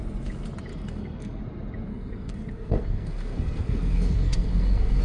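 Mitsubishi vehicle's engine rumbling in the cabin, with faint even ticks about three a second for the first few seconds. A single sharp thump comes about three seconds in, and the engine rumble grows louder from about four seconds in.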